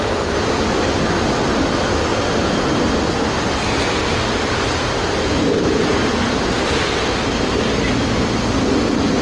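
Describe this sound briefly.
A steady rushing noise.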